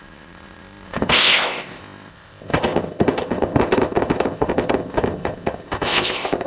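Battlefield gunfire: a single loud blast about a second in, then rapid, continuous automatic-weapon fire from about two seconds in, after a low hum at the start.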